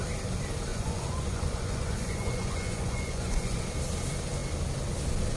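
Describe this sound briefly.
Inside a Gillig Low Floor CNG transit bus under way.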